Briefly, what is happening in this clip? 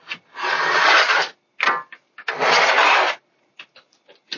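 Metal frame of a greenhouse roof vent scraping and knocking against the roof ridge as its curled edge is hooked onto the ridge: a run of short scrapes and knocks.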